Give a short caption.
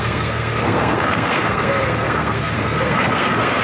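A traditional fishing trawler's engine running steadily under way, with wind buffeting the microphone and waves rushing and splashing along the hull in swells.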